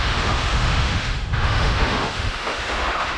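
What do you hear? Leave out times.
Skis scraping and hissing through soft spring corn snow over moguls, with wind rumbling on the microphone.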